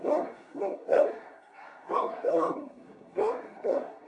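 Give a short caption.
Dog barking and yipping in quick, repeated runs.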